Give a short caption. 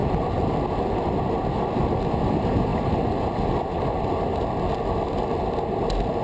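Wind rushing over a bicycle-mounted camera's microphone while riding, a loud steady rumble with a few knocks from road bumps early on. Just before the sound cuts off, a short pitched tone sounds as a minibus draws alongside.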